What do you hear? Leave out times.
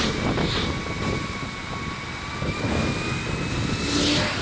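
Mountain bike rolling fast on asphalt, with wind on the microphone. A thin, steady whine from the wheels drifts slowly up and down in pitch with speed, and a few short gusts stand out.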